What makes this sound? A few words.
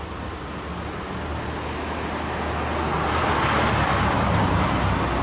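ambient noise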